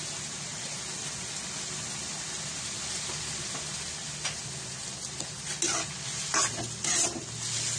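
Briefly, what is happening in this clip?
Chicken pieces in sauce sizzling in a nonstick wok, a steady hiss.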